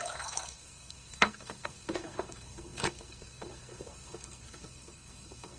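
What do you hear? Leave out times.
Fresh beans being shelled by hand and dropped into a ceramic bowl.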